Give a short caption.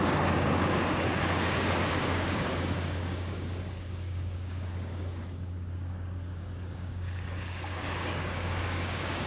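Sea waves washing against the shore, with three louder surges.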